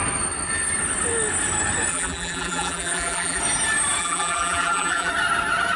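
Class 60 diesel locomotive and its freight wagons running slowly past, wheels squealing against the rails in high, wavering tones that grow stronger toward the end.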